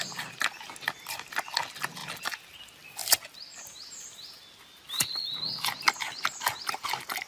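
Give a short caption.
Giant panda biting and chewing a raw carrot.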